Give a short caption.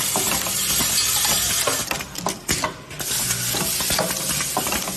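Automatic O-ring assembly machine running: a dense rattling clatter with many small clicks over a steady low hum.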